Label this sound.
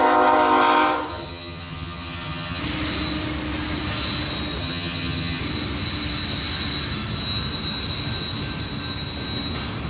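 freight train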